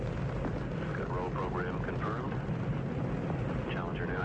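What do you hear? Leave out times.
Space Shuttle launch noise: a steady, loud rumble from the boosters and main engines.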